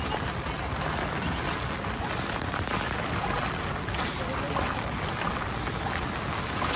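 Steady wind rumbling on the microphone with light rain falling, and scattered small taps of drops on an open umbrella.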